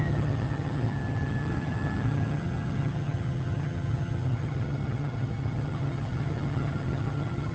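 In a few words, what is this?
car engine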